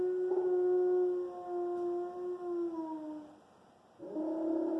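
Alaskan Malamute howling: one long howl held at an even pitch, dropping slightly as it trails off, then a second howl begins about four seconds in.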